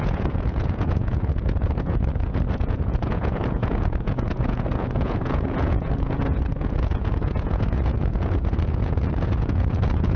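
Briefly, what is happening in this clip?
Motorcycle riding at steady road speed: loud, steady wind rumble on the microphone over the sound of the engine.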